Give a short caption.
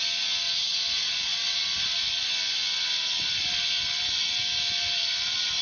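Handheld angle grinder cutting through a black absolute granite slab: a loud, steady, high-pitched grinding that holds unbroken, its pitch wavering slightly as the blade is pressed into the stone.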